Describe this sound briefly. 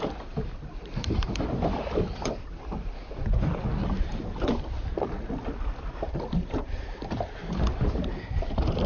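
Wind gusting on the microphone and sea water slapping against a small boat's hull, with scattered knocks and clicks throughout.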